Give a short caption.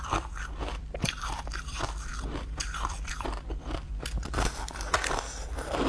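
Close-up crunching and chewing of blue-tinted crushed ice in the mouth: a rapid, continuous run of crisp crunches, over a steady low hum.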